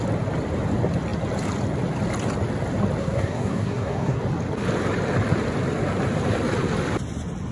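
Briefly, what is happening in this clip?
Shallow mountain stream running over rocks close by: a steady rush of water with a few faint ticks.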